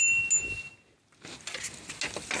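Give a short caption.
A metal chime rings with a steady high tone and quick high ticks.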